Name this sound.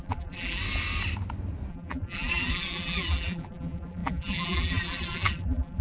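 toy motor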